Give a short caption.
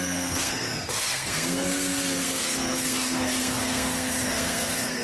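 Electric pressure washer (jet wash) running while it sprays water, with a steady motor hum over the hiss of the jet.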